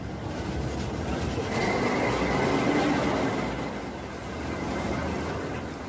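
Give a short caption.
City bus running along the terminal's bus lane.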